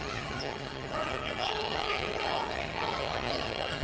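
Basketball game sound in a gymnasium: a ball dribbling on the hardwood floor, with players and spectators shouting over the crowd noise from about a second in.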